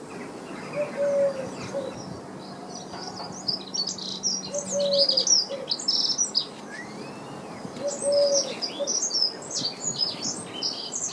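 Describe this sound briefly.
Songbirds chirping and singing in bursts of quick high notes.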